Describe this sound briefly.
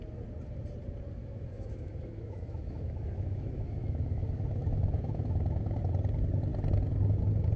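Road traffic.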